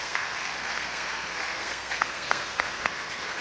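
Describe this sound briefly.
Audience of schoolchildren applauding: many hands clapping steadily.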